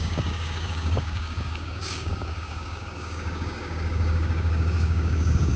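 Flatbed tow truck's engine running, a low steady rumble that grows louder in the last couple of seconds.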